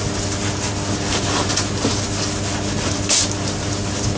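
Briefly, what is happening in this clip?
Latex-gloved fingers rubbing renovating cream into the leather of a briefcase.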